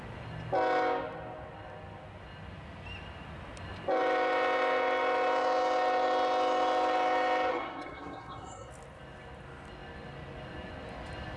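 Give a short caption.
Union Pacific freight train's diesel locomotive horn blowing a chord of tones.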